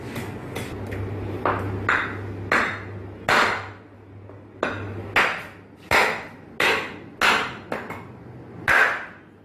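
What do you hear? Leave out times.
A heavy cleaver chopping through beef trotter bones, cutting them into pieces.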